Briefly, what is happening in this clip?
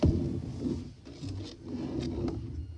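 Hands handling 3D-printed plastic generator parts on steel frame rods.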